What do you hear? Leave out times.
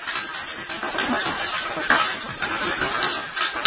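Radio-controlled scale truck driving over loose gravel: its small electric drive whirring while the tyres crunch and click over the stones.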